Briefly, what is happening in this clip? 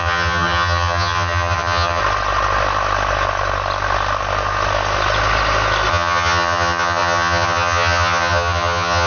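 Diesel tractor engine running steadily under load as it pulls a cultivator through dry soil.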